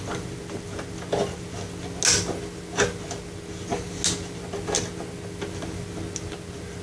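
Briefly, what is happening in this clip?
Irregular metal clicks and clinks of pliers and a wrench on the shift lever shaft, spring and spring compressor of a Snapper riding mower, as the compressor is worked back onto the shaft.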